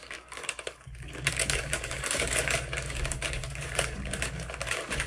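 Doritos tortilla chips crunching as they are chewed: a dense, irregular run of small crackles that starts about half a second in.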